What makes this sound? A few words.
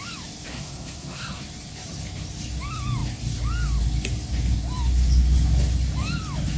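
kitten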